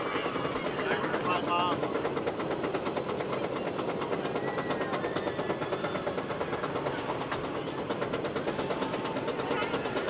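Wildcat's Revenge roller coaster train climbing its chain lift hill: a steady, rapid clatter of the lift chain and the anti-rollback dogs clicking over the ratchet, with faint rider voices behind.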